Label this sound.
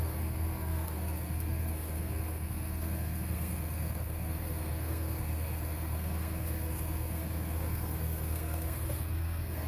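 truck engine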